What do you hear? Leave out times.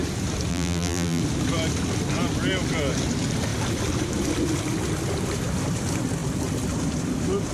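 Hot tub jets running: a loud, steady rush of churning water that starts suddenly and holds evenly.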